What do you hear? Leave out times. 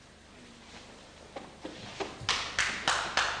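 A sharp hand slap.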